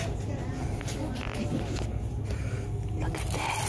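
Shop ambience: a steady low hum under faint background voices, with scattered clicks and rustles of candy packaging being handled, building into louder plastic crinkling near the end.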